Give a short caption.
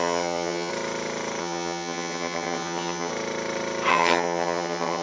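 Small airbrush compressor running with a steady hum.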